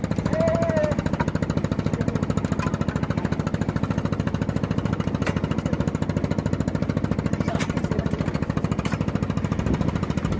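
A boat's engine running steadily with a fast, even knocking beat. A few faint clicks come through in the second half.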